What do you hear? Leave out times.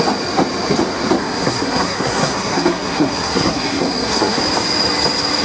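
A Class 458/5 Juniper electric multiple unit running past on the rails, its wheels clattering in a rapid stream of clicks over the track.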